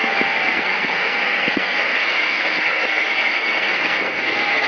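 In-cabin engine and road noise of a Peugeot 106 GTi rally car driving on, with scattered clicks and knocks through it. The car is running on a punctured, shredded tyre.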